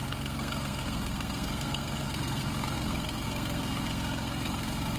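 Jeep Wrangler JK engine idling steadily while its freshly refilled cooling system is being burped of air through a funnel on the radiator neck.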